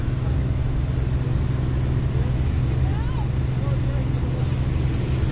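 Light aircraft's engine and propeller running steadily, heard inside the cabin with the jump door open, so wind rushes in with it. Faint raised voices come through over the noise a couple of times.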